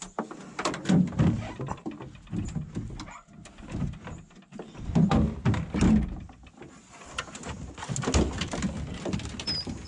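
Hounds shut in an aluminium dog box on a pickup bed whining and yelping in short calls, among knocks and rattles of the box.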